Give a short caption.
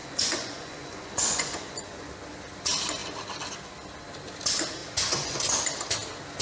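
Powder filling line running: sharp, irregular plastic-and-metal clacks as jars move along the conveyor under the auger filler, over a faint steady machine hum.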